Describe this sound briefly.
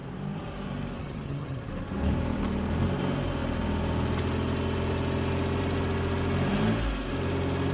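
Engine of a homemade front loader running under load while the bucket scoops and lifts sand.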